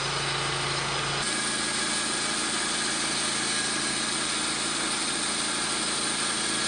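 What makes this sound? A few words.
bandsaw mill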